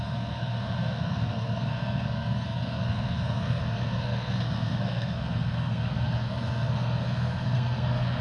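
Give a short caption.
Claas Lexion 780 combine harvester running under load while cutting wheat: a steady engine drone mixed with the whir of the header and threshing machinery.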